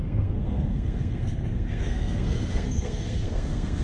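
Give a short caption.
A passenger train rolling along the track, heard from an open-sided railcar: a steady low rumble with wheels clicking over rail joints.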